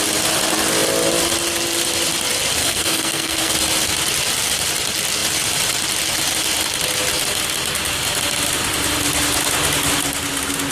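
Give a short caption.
KATO N-scale E233 series 3000 model train running on the layout track: a continuous fine rattle of its small wheels over the rails, with a faint wavering hum underneath.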